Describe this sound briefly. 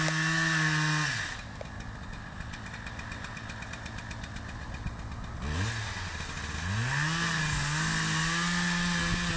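Husqvarna 3120, a big two-stroke chainsaw, run up to full throttle and held there while cutting into the base of a large tree trunk, in three long bursts.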